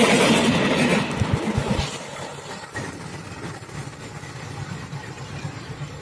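Passenger train's carriages running past close by, wheels clattering on the rails. The loud rush drops off about two seconds in, leaving a fainter low rumble as the train moves away.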